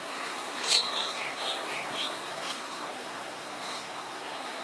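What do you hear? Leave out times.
Short bird chirps and calls over a steady background hiss.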